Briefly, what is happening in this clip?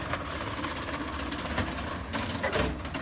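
Autocar ACX garbage truck working its McNeilus ZR automated side-loader arm: the engine runs steadily under the hydraulics while the arm grips a trash cart, lifts and tips it into the hopper, and sets it back down.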